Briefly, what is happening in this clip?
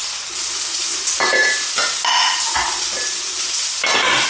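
Tofu frying in hot oil in a pan, a steady sizzle, with several short clatters and knocks of pots, lids and utensils.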